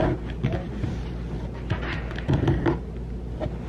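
Hands handling a cardboard shipping box: a short rustle and brush against the cardboard at the start, then a few light knocks and taps as the box is shifted.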